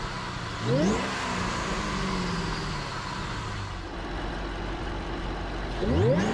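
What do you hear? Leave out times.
Stock 2011 Shelby GT500's supercharged 5.4-litre V8 revved while parked.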